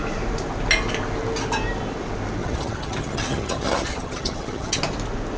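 Steel spoon stirring a simmering dal-and-vegetable curry in an aluminium pot, clinking against the pot several times, over a steady low hiss.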